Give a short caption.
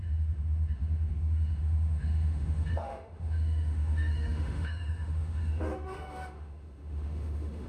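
Norfolk Southern freight train passing close: the diesel locomotives' engines run loud with a deep rumble.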